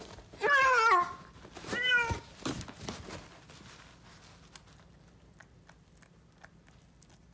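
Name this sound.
cat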